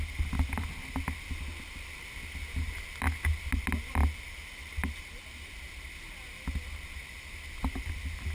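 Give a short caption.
Steady rush of a rocky stream cascading nearby, under low rumbling from a handheld camera and scattered footsteps and knocks on the trail.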